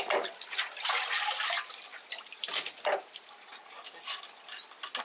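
Water splashing and dripping, with two knocks: one right at the start and another about three seconds in.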